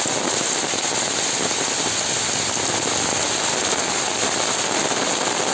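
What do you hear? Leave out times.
Heavy rain falling steadily on a paved lane, walls and trees: a dense, even patter without a break.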